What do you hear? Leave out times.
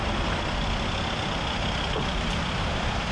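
Road traffic noise: a steady wash of passing vehicles with a low engine rumble underneath, with no distinct horn or brake event standing out.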